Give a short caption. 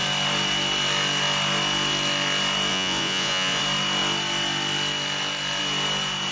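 Small benchtop metal lathe starting up and running steadily, its motor and drive giving a constant high whine over a low hum, while a high-speed-steel tool takes a turning pass along a metal bar.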